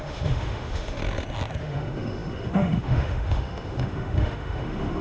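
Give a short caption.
Los Angeles Metro Red Line subway train rumbling in the underground station, with a few brief faint high squeals.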